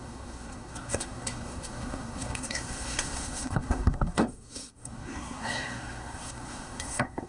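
Crankshaft pulley being wiggled off the crankshaft snout by hand: light scraping and small metal clicks, with a quick run of about four sharp metallic knocks about three and a half seconds in and another single knock near the end.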